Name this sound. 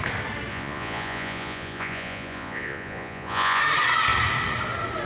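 team cheer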